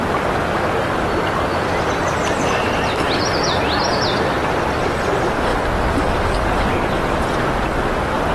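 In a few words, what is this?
stream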